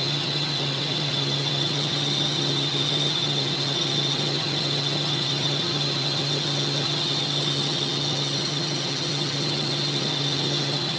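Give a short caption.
Helicopter in cruise flight: a steady drone from the rotor and turbine with a constant high whine, unchanging throughout.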